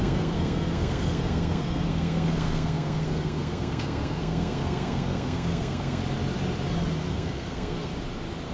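Diesel engine of a MAN A23 Lion's City G articulated bus idling steadily with the bus at a standstill, a low even hum that eases slightly near the end.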